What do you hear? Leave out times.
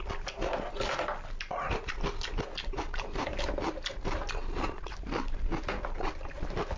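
Close-miked eating: a dense run of wet smacking and chewing as meat is eaten off the bone.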